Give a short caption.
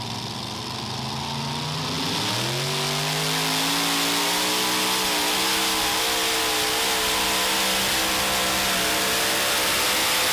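Multi-engine, supercharged, alcohol-burning super modified pulling tractor idling.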